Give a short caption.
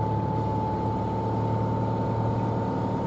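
Small sightseeing boat's engine running steadily at low cruising speed, pushing the boat along the canal.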